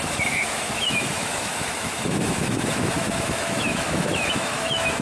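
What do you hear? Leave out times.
Outdoor ambience with a vehicle running in the background, scattered short high chirps and irregular soft knocks.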